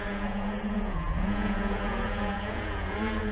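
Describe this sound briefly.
Tricopter's three brushless motors and propellers buzzing in low hover flight, the pitch rising and falling continually as the throttle is corrected.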